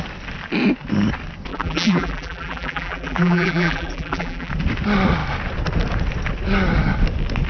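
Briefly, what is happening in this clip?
Mountain bike rolling over a rough dirt and gravel trail.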